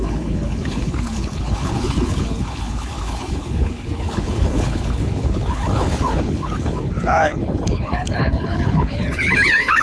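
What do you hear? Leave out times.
Lake water splashing and sloshing around a kayak and people in the water, over a steady low rumble of wind on the microphone.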